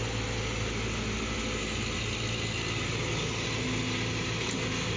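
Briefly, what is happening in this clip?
Heavy diesel engine running steadily.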